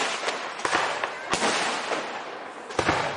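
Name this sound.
fireworks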